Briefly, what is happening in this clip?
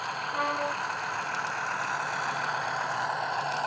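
Hornby Class 50 model's Loksound 4 sound decoder playing a Class 50 diesel engine recording through an EM1 and a megabass speaker, the engine note growing louder as the locomotive approaches.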